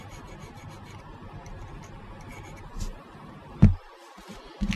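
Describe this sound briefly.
Small hard knocks and clicks of plastic glue bottles and model-kit parts being put down and handled on a work mat.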